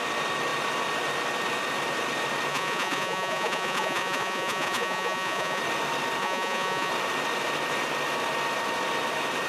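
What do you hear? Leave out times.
Colchester Master 2500 lathe running steadily under power feed while a turning tool takes a cut along an aluminium shaft held between centres. A constant machine hum with a thin steady whine, played back at double speed.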